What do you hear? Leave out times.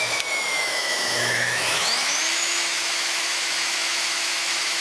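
Plunge router with a quarter-inch straight bit running.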